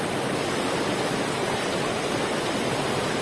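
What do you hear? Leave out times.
Shallow stream rushing over rocks: a steady water noise.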